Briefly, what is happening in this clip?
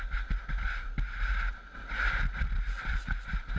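Towed sandboard sliding over rippled dune sand: a steady hissing scrape from the board's base, a deep rumble of wind and board vibration, and many small knocks as it bumps across the ripples.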